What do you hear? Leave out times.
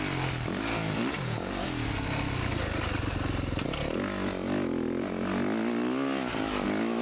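Motocross dirt bike engine being ridden hard, revving up and dropping back again and again as the throttle is opened and closed, so its pitch rises and falls over and over.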